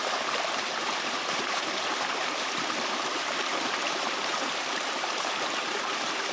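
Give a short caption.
Shallow mountain stream rushing and splashing over rocks and boulders: a steady, even burble of white water.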